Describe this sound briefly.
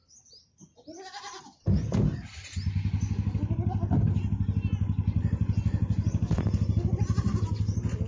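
A goat bleating a few times, with scattered sharp knocks like car doors shutting.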